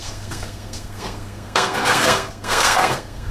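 Kitchenware being handled: a metal baking tray lined with greaseproof paper and a spoon and bowl, with a rustling, scraping clatter for about a second midway. A steady low hum runs underneath.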